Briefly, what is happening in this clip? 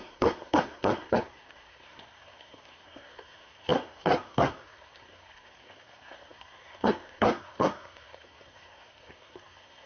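Fresh ginger root being smashed on a wooden cutting board with the butt of a knife handle.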